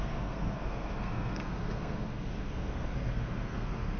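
Truck's diesel engine running steadily as heard inside the cab while the truck rolls slowly, a low hum with road noise.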